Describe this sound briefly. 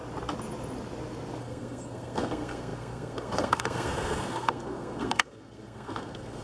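Room tone of a large busy hall: a steady low hum and a wash of noise, with a few sharp clicks and knocks of footsteps on the hard floor.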